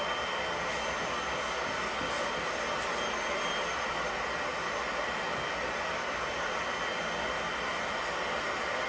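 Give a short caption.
Steady rushing noise of an electric household appliance running without a break, mostly air hiss with a faint high whine.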